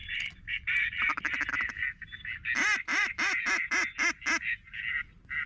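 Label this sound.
duck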